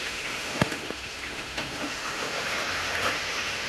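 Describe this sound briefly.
Fish fillets frying in hot vegetable oil in a cast-iron skillet.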